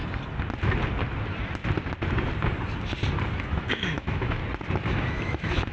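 Fireworks display: aerial shells bursting one after another in a rapid, continuous barrage of bangs over a low rumble.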